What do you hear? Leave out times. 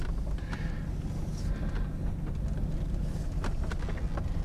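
Truck engine running, heard from inside the cab as a steady low hum, with a few short clicks and rustles of handling.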